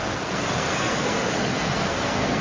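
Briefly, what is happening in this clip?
Twin-engine business jet on final approach, its engines a steady rushing hum mixed with surf breaking and wind.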